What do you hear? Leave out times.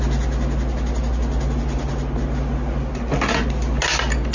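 Steady low room hum.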